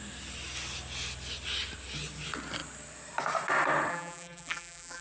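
Felt whiteboard duster rubbing across a whiteboard, followed by a few handling clicks and rustles, the loudest cluster about three and a half seconds in.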